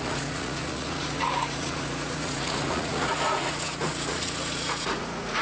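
Pressure washer running, its jet of water hissing against the body, tyres and suspension of a muddy side-by-side UTV, over a steady motor hum. The spray sound drops about four and a half seconds in.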